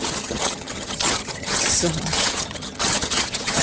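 Plastic packaging crinkling and rustling as it is handled, with a sharp crackle about a second in.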